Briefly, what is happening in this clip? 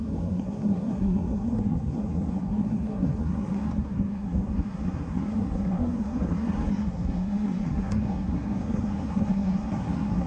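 Steady wind rumble on a bike-mounted camera's microphone while riding at speed, mixed with road-bike tyres rolling on asphalt.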